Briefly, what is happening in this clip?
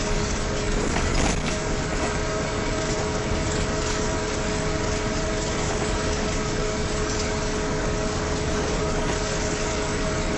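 2009 Gillig Advantage transit bus with a Cummins ISL diesel and Allison B400R transmission, heard from inside while cruising: a steady drivetrain howl, two whining tones that slowly climb in pitch over loud road noise.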